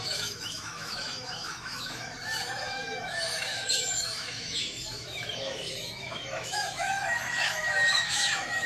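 Many caged birds calling at once, a busy din of overlapping squawks and calls, busiest in the second half.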